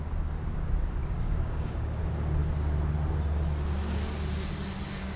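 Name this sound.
quadcopter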